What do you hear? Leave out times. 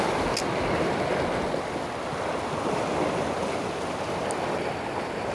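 Sea swell washing against the rocks, with wind buffeting the microphone.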